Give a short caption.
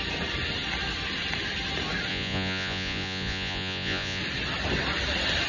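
Freshly harvested bush green beans snapped in pieces by hand: several crisp snaps at irregular intervals, the sound of firm, fresh pods. A steady hiss runs underneath.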